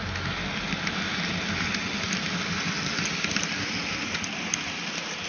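N-gauge model train running on the layout's track: a steady light whirring hiss with a few faint scattered ticks. A louder low rumble dies away right at the start.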